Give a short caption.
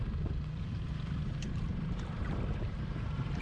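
Wind buffeting the microphone over the steady hum of a Yamaha 80 hp four-stroke outboard running at trolling speed, with waves against the hull.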